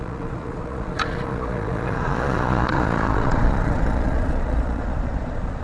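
A car passing close by and driving away: its engine and tyre noise swell to a peak about three seconds in, then fade. A sharp click sounds about a second in.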